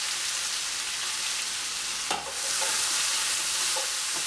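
Sliced onions sizzling in hot oil in a frying pan while being stirred with a wooden spatula: a steady frying hiss, with one sharp knock about two seconds in.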